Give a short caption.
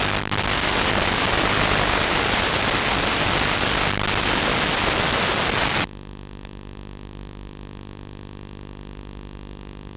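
Loud, even static hiss from an analog FPV video link.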